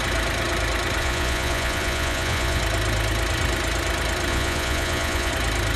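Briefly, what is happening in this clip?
Honda Acty's small three-cylinder engine idling steadily during an air-conditioning refrigerant charge.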